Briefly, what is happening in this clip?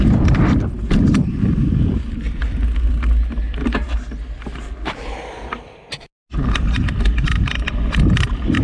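Mountain bike riding fast over a dirt trail, heard from a handlebar-mounted camera: a steady rumble of tyres on packed dirt with wind on the microphone and frequent clicks and rattles from the bike.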